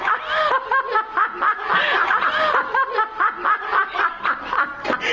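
People laughing hard and without stopping, a quick run of short 'ha' syllables several times a second.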